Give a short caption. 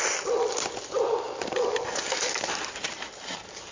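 Footsteps crunching and rustling through dry fallen leaves.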